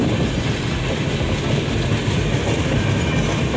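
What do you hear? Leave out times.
Passenger train running on the rails, its wheels clattering steadily over the track, heard from inside a moving coach beside a train on the next track.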